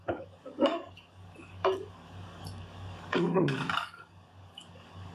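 Short clicks and smacks of eating: fingers being licked and picking at crumbs on a ceramic plate, with a louder clatter of the plate handled against the table about three seconds in.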